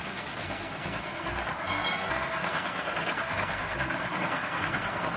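Steam locomotive under load hauling a train of freight cars: a steady, dense running sound of its exhaust and rolling wheels.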